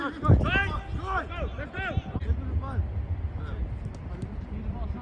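Footballers' voices calling out across a training pitch, loudest about half a second in, over the thuds of running feet and kicked balls on grass.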